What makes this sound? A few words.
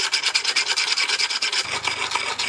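file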